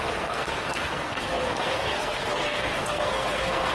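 Indistinct speech over a steady background of outdoor crowd and street noise.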